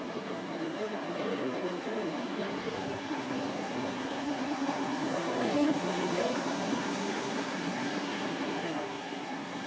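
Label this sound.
train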